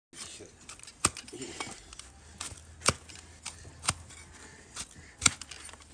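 Flat steel paring blade slicing through a donkey's hoof horn, making sharp, crisp cuts: four louder ones a second or two apart, with smaller ones between.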